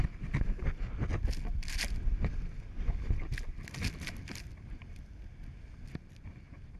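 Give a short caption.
Skis swishing and hissing through deep powder snow, with wind buffeting the body-worn camera's microphone and scattered sharp clicks and knocks.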